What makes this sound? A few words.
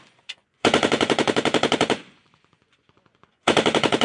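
machine gun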